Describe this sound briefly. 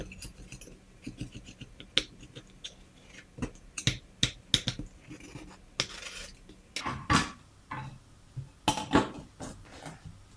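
A knife scraping and clicking against the inside wall of a round metal cake pan as it is run around the edge of a baked cake to loosen it.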